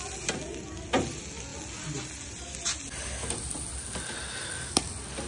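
Tandoori chicken pieces sizzling on a wire grill over glowing charcoal, a steady hiss with a few sharp clicks.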